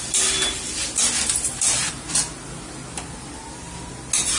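A perforated metal ladle clinking against a metal kadai and strainer bowl while fried flattened rice is scooped out of the oil: about five sharp metal clinks at irregular intervals, the last near the end.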